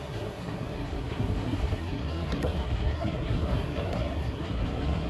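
An R62A subway car running along the track, heard from aboard: a steady, loud rumble of wheels and running gear on the rails. A brief sharp click comes about halfway through.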